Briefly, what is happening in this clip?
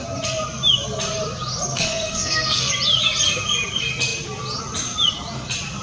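Outdoor bird chorus.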